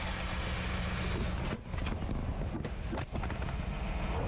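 1994 Camaro Z28's 5.7-litre LT1 V8 idling steadily, with a few clicks and knocks about two to three seconds in.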